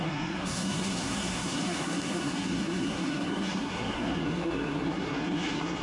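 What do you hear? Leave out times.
Tokyo Metro Ginza Line subway train pulling out of an underground platform, running with a steady rumble and hiss.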